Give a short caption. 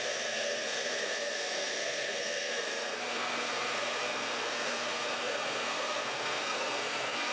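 High-pressure gas wok burner running with a steady rushing hiss of gas and flame.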